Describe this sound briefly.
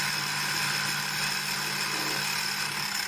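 Mini lathe running, its motor and gear train making a steady whine while a round-nose high-speed-steel tool turns the cast tailstock handwheel held in the chuck.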